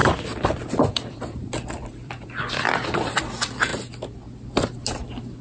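A picture book being handled and opened: the pages and cover rustle, with scattered taps and clicks as it is turned in the hands. A faint steady hum runs underneath.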